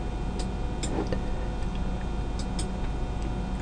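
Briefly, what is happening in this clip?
Computer mouse button clicking: about a dozen sharp, irregularly spaced clicks over a steady background hum.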